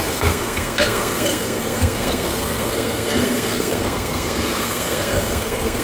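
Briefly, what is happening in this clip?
Mutton pieces and mutton mince sizzling in ghee and tomato masala in an open pressure cooker as they are fried (bhuna). A steel ladle stirs them, scraping and knocking against the pot a few times.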